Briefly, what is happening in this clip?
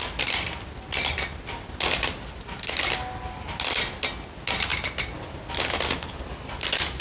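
Stickerless plastic 3x3 speed cube turned rapidly by hand: a fast, irregular run of clicks and clacks as the layers snap round.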